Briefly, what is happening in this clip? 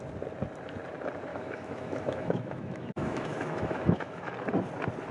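Blizzard-force wind gusting hard against the microphone, with blowing snow hissing and buffeting thumps.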